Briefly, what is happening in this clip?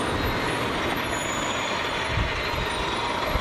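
Nova Bus RTS transit bus with a Detroit Diesel Series 50 engine pulling away and driving close past, its diesel engine and road noise a steady loud wash with a few heavier low surges.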